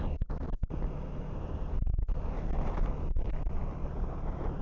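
Heavy wind buffeting the microphone of a motorcycle riding at speed on a wet road, a loud steady rumble over the bike's running engine and tyres. The sound drops out for a split second a few times.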